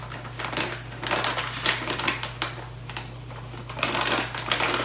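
Plastic bag of almond flour crinkling and rustling as it is handled, in quick, irregular crackles, over a steady low electrical hum.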